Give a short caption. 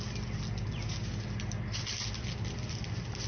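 A car driving downhill on wet pavement: a steady low tyre and road rumble with scattered light ticks and patter over it.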